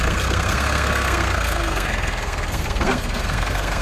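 Powertrac 439 tractor's three-cylinder diesel engine running steadily at close range.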